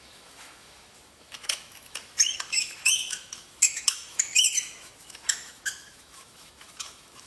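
Gloved hands and a rag rubbing and handling parts around the spark plug wells of a four-cylinder petrol engine: a flurry of short, high squeaks and sharp clicks for a few seconds, thinning out to occasional light clicks.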